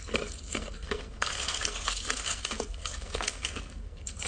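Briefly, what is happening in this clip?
Ice being bitten and crunched between the teeth: a dense run of crunches and crackles.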